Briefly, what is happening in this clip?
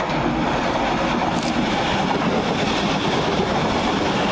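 TransPennine Express Class 397 electric multiple unit running through the station at speed without stopping.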